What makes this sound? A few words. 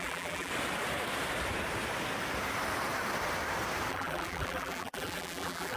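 waves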